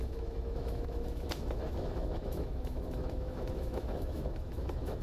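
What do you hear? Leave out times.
Shonan Monorail 5000 series suspended monorail car running at speed, heard from inside the cab: a steady low rumble from the rubber-tyred running gear.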